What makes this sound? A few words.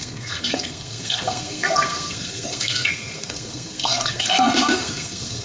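water splashing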